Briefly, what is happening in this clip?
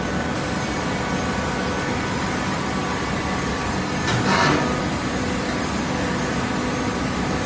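TCM horizontal hydraulic baler running: a steady machine hum with several held tones.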